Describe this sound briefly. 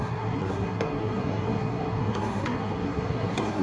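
Wooden spatula scraping and tapping against a nonstick pan as cooked mushrooms and scrambled egg slide into a bowl, with scattered light clicks.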